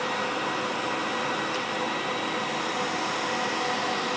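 Record Power CamVac dust extractor running at full speed just after being switched on: a steady rush of air with a high motor whine.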